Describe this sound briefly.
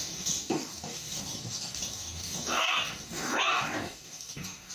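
Puppies barking and yipping as they play.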